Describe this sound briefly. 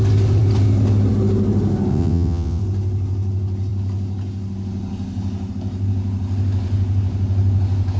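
Sri Lanka Railways Class S13 diesel multiple unit passing close by: its carriage wheels click in a regular clatter over the rail joints, over the steady low drone of its diesel engine.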